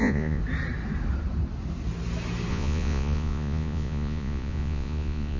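Small car's engine and tyre noise heard from inside the cabin while driving: a steady low drone.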